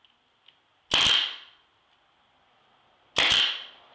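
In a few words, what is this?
nail gun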